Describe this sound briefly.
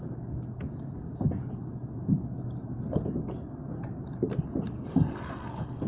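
Water slapping against a fishing kayak's hull, with wind on the microphone and a dozen or so scattered knocks and clicks as a rod and reel are handled.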